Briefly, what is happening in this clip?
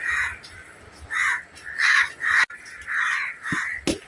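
Crows cawing over and over in short, harsh calls.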